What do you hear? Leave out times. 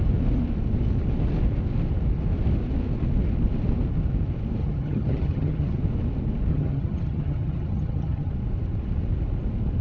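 Steady low rumble of wind buffeting the microphone of a Manta MM355 action camera on a moving bicycle.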